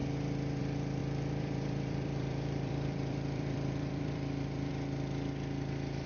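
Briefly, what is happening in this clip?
Gas-engine pressure washer running steadily, with the hiss of water jetting from a surface cleaner onto concrete.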